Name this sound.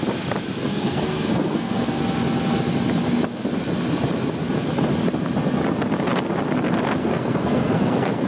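boat engine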